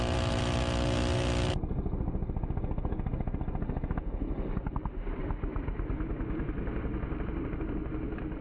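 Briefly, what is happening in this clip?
Small gas engines of minibikes and a go-kart revving hard in a run of fly-bys, the engine note climbing as each one accelerates past, with abrupt cuts from one pass to the next.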